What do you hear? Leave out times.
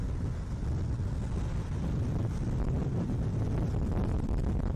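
Loud wind buffeting the microphone over a steady low rumble of rolling on asphalt at high speed, as on a downhill longboard run.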